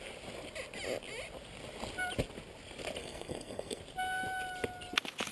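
Rustling, scraping and knocking as the camera is handled and picked up. The handling noise is loudest and densest in the last second and a half, and it is preceded by a brief steady beep-like tone about two thirds of the way in.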